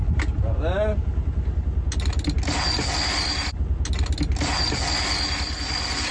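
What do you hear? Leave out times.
Reefing line being hauled in through the blocks and deck organiser of a sailboat's single-line reefing system, pulling the mainsail down to a reef.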